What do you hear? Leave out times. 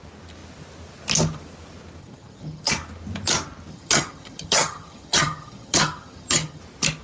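Slime being pressed and kneaded by hand.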